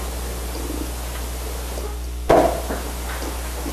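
Steady low hum from a microphone and PA system during a pause in the talk, with one short, sharp sound about two and a half seconds in.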